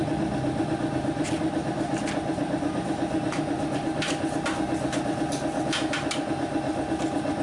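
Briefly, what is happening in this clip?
A motor or small engine runs steadily with a fast, even throb. Light clicks and scrapes come now and then as a paintbrush works over the parts inside a computer case.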